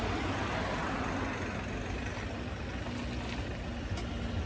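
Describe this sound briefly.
A vehicle engine running steadily at idle, with road traffic swelling past a couple of times.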